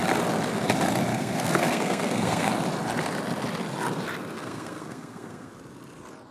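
Skateboard wheels rolling on pavement with a few sharp clicks, the rolling fading away to silence near the end.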